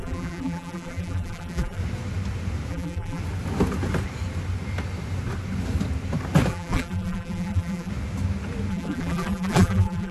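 Steady low hum inside a Boeing 777-200 airliner cabin, with two sharp knocks about halfway through and again about three seconds later.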